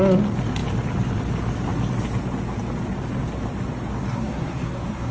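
Pork belly simmering in its sauce in a frying pan on the gas stove, a steady bubbling hiss. It opens with a brief hummed voice sound and a light clink or two of a spoon against the pan.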